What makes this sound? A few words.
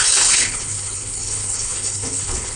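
kitchen handling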